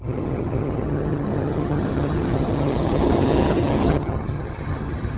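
Ocean surf breaking and washing up the sand, with wind buffeting the microphone. The rush builds to its loudest about three seconds in, then drops away suddenly.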